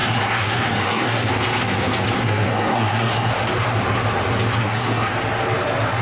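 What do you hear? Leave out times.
Miniature ride-on train running on its track: steady rumble and light clicking of the wheels on the rails over the low hum of the locomotive's 1980s ride-on lawn mower engine. It starts inside a tunnel and grows gradually quieter as the train comes out.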